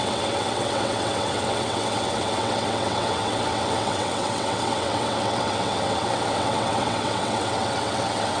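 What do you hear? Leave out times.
Mill-drill spinning a homemade sanding drum, with a Vax vacuum running steadily for dust extraction and giving a constant high whine.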